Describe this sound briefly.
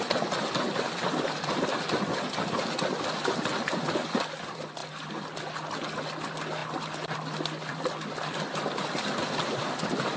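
A dog splashing in shallow water, pawing and churning it with its front legs.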